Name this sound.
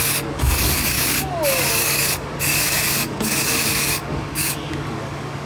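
aerosol spray can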